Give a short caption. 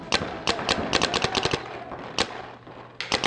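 Paintball markers firing sharp pops: single shots.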